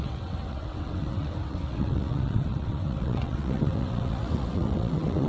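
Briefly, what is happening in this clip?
Wheeled excavator's diesel engine running under digging load, with hydraulics working the boom and bucket.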